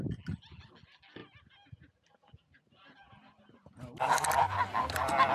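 A flock of white domestic geese honking together, many calls overlapping. The honking starts loud and sudden about four seconds in, after a quiet stretch.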